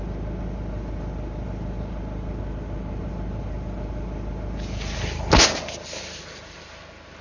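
Low steady hum of a car's cabin with the engine running, the car held up in heavy traffic. About five seconds in comes a brief rustle and one sharp knock, then near silence.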